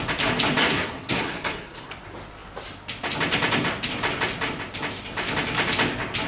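Chalk tapping and scraping on a blackboard as words are written: a quick, irregular run of clicks and strokes, easing off briefly about two seconds in.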